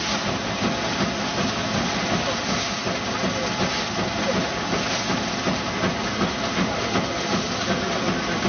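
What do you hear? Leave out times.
Ajuria stationary threshing machine running steadily, driven by a Fordson Major tractor: a loud, dense mechanical hum and rattle with an even pulsing.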